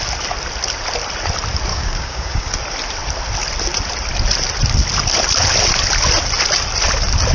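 Shallow river water rushing and gurgling over riffles around a drifting inflatable pontoon boat, with a gusty low rumble of wind on the microphone.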